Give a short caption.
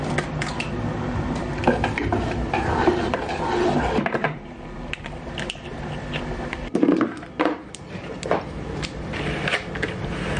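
Clicks, taps and knocks of a plastic baby bottle and its parts being handled on a table while formula is made up, coming irregularly throughout.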